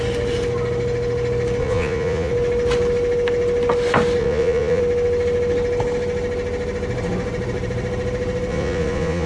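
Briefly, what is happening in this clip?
Knife cutting cabbage on a cutting board: a few sharp knocks spread out.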